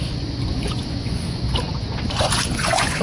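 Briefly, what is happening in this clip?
Water sloshing and splashing in a shallow plastic kiddie pool as a dog wades and moves around in it, over the steady run of a garden hose filling the pool.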